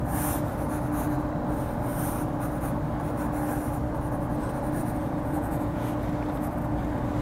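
Graphite pencil scratching on sketchbook paper in short, irregular strokes as a drawing is shaded in, over a steady faint hum.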